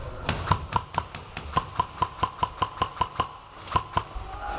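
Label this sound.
airsoft gun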